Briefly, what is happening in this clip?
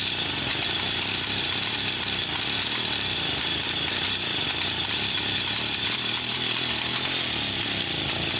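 Motobécane 50V moped's 50 cc two-stroke single-cylinder engine running steadily, its exhaust a gutted stock pipe ending in a Coca-Cola can.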